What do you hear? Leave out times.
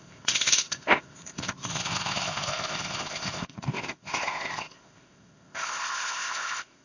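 Small metal engine parts and a hex key clicking and clinking as an old RC model glow engine is taken apart by hand.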